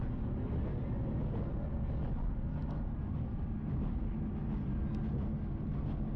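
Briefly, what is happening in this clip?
Nagara 600 diesel railcar under way, heard from inside the car: a steady diesel engine drone under wheel-on-rail running noise, with a few light clicks.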